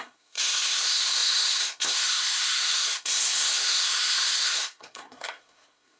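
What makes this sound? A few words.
cordless drill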